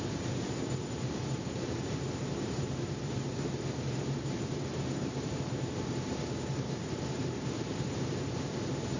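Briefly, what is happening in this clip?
A cruise boat's engines running steadily at speed, a deep even hum under the rush of churning wake water.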